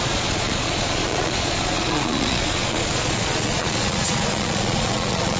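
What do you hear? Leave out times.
Carpet pre-spray solution hissing steadily out of a sprayer wand as it mists onto berber carpet, over a steady low machine hum.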